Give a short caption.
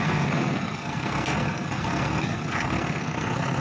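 Vehicle engine running.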